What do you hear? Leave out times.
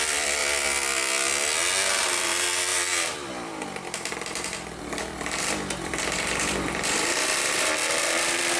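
Yamaha F1ZR 130 cc two-stroke engine with a racing expansion-chamber exhaust, revved hard up and down several times and dropping back to a lower, steadier running speed between the blips.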